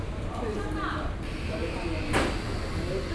paris, rue au maire
narrow road with cobbled pavement and all chinese shops. a transport waggon passes by and stops as it loads nearly falls down
international cityscapes - sociale ambiences and topographic field recordings